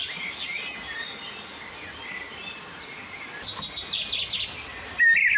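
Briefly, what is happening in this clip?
Male common blackbird singing.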